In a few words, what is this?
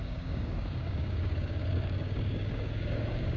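motorcycle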